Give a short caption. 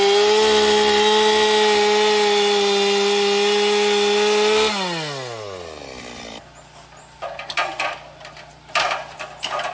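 Gas chainsaw revving up and down in short bursts.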